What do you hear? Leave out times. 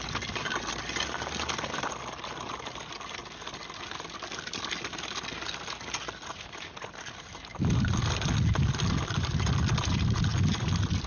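Scratchy crackling and crunching of grit as a cardboard toy road roller with a soda-can drum moves over dry, gravelly dirt.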